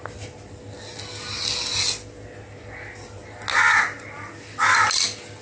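A crow cawing twice near the middle, short harsh calls, with a sharp click during the second. Shortly before, a soft rustle of a wooden comb drawn through long hair.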